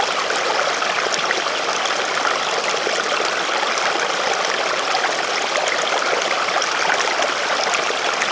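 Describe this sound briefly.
Mountain stream flowing: a steady rush of running water.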